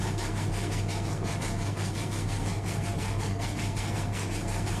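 Icing sugar being sifted by hand over pastries: a quiet, dry, rhythmic rubbing hiss of about five strokes a second.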